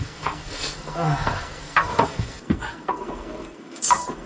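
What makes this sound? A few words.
frying food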